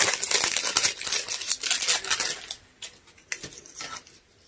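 Clear plastic packaging bag crinkling and rustling as a gold chain necklace on its card is handled and pulled out, for about two and a half seconds. After that only a few faint clicks.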